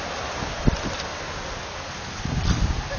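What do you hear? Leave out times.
Wind buffeting the phone's microphone in low rumbling gusts.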